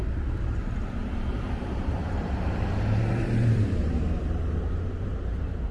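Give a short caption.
Street traffic: a steady low rumble.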